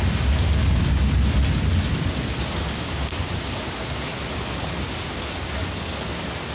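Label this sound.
thunderstorm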